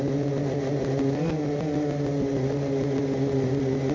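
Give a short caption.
Two Stihl MS880 two-stroke chainsaws running at full throttle under load, ripping lengthwise through a sycamore log on a double-ended chainsaw mill.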